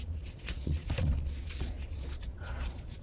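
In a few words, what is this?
toy handling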